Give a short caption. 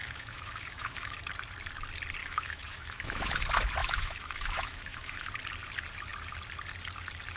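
Female northern cardinal bathing in a shallow stone bird bath, splashing the water in several short bouts.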